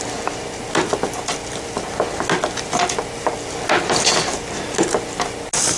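Hardened spruce pitch gum being snapped by hand into small pieces: an irregular run of sharp cracks and clicks as bits break off the brittle slab.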